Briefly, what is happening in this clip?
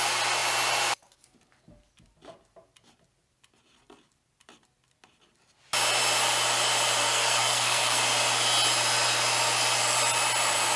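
Table saw running while plywood is ripped into strips. There are three long stretches of steady motor and blade noise with a constant low hum.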